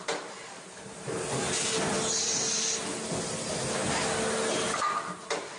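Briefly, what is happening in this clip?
Injection moulding machine with a side-entry take-out robot running its cycle. There is a steady hum under hissing air, short sharp air blasts, and knocks as the mould and robot move.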